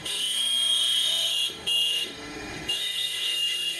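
Vehicle horn sounding in long, held blasts at a steady pitch, three times with short breaks between, the first about one and a half seconds long.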